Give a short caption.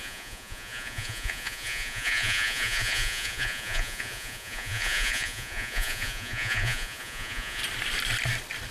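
Skis swishing through deep powder snow, the hiss swelling and fading repeatedly.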